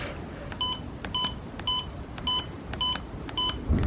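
Saebo AvivaStim electrical stimulation unit beeping faintly as its increase-intensity button is pressed to step up the stimulation. It gives short beeps at an even pace of about two a second, seven in all, starting just under a second in.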